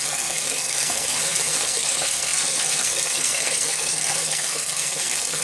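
Bathtub tap running steadily, water pouring into the tub as it fills.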